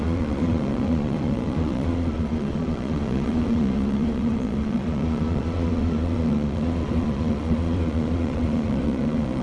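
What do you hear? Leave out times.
A 2006 Gillig BRT transit bus heard from on board: the Cummins ISL inline-six diesel and Voith automatic transmission running under way.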